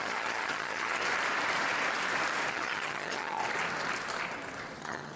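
Audience applauding, the applause dying away about four and a half seconds in.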